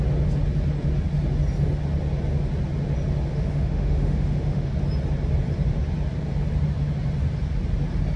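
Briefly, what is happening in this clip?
GO Transit bilevel passenger train under way, heard from inside the coach: a steady low rumble of the running train and its wheels on the rails, with an even low hum.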